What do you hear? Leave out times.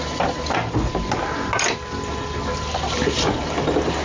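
Hand tools working on a dirt bike rear shock held in a bench vise.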